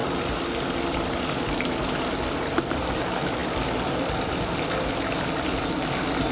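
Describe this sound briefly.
Steady splashing and trickling of water from a pond fountain spraying into the pond.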